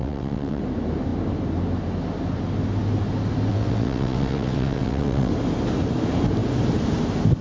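Steady rushing outdoor background noise, strongest in the low range. Near the end there is a brief sudden dropout and a short knock.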